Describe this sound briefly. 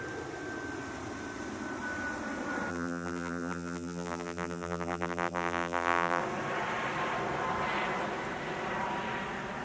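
An aircraft passing over: a rushing engine noise that grows steadily louder, with a thin whine that slowly falls in pitch.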